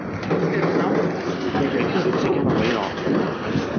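Indistinct voices of several people talking in the background.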